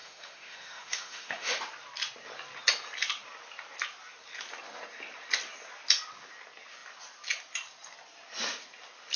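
A person chewing grilled chicken and rice eaten by hand, with irregular wet mouth clicks and smacks about once or twice a second.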